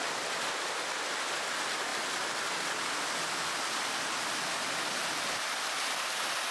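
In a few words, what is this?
noise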